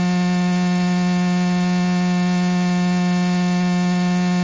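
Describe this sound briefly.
Loud, perfectly steady hum with a stack of evenly spaced overtones in the cockpit audio of a taxiing Luscombe light aircraft.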